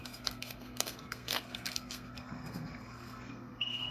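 Long acrylic nails tapping and clicking against small plastic glitter jars: a string of light, irregular clicks, with a short high tone a little before the end.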